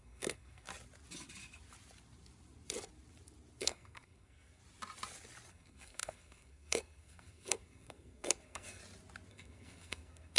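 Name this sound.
slime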